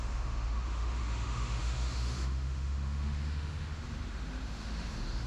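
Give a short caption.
Heavy diesel trucks driving past close by on a wet road: a steady low engine rumble with the hiss of tyres on wet asphalt.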